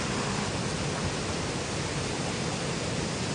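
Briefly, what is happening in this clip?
Water gushing fast down a roadside ditch, a steady rushing hiss.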